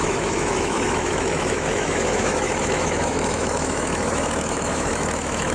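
Massey Ferguson tractor's diesel engine running steadily under load while it drives a 36-cutter PTO rotavator through the soil.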